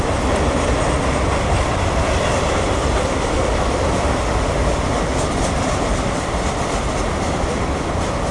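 Norfolk Southern mixed freight train's cars rolling past: a steady rumble of steel wheels on the rails, with faint rapid clicking in the second half.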